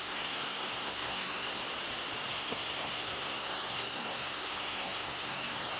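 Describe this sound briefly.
Steady background hiss with a continuous high-pitched whine.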